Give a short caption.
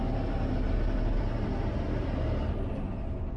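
Ashok Leyland tourist bus's diesel engine and road noise heard from the driver's cab while it drives steadily along a highway.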